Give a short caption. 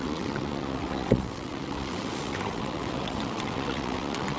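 Kayak on the water.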